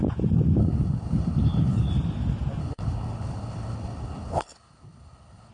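A single sharp, loud crack of a golf club striking a ball off the tee, about four and a half seconds in. Before it there is a low rumbling background noise.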